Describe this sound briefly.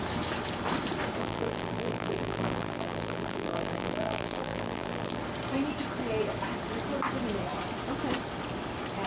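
Water showering steadily from the rose of a plastic watering can onto a tray of seedlings, soaking the plug cells before transplanting.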